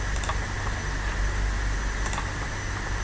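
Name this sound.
mouse click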